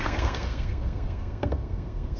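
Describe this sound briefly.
Kayak paddle dipping into floodwater, with water splashing and trickling off the blade.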